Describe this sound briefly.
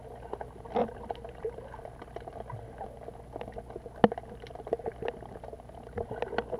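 Water sloshing and swirling around a camera held underwater by a swimmer, heard muffled, with irregular sharp clicks and knocks scattered through it, a few of them louder.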